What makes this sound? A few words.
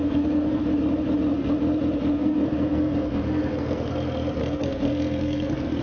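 motorcycle engine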